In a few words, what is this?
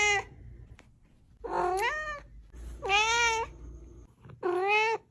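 cat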